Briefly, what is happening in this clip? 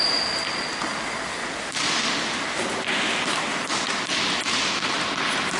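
Tennis ball bounced on the hard floor of a large indoor sports hall.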